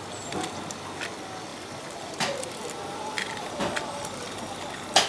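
Small 32 mm gauge garden-railway train, two locomotives and a coach, rolling along the track, with a few irregular sharp clicks from the wheels on the rails, the loudest near the end, over a steady outdoor hiss.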